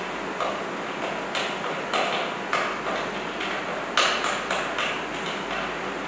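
Light, irregular clicks, roughly one or two a second, as a leg foot is screwed by hand into the end of a wooden dining-table leg. The loudest click comes about two-thirds of the way through.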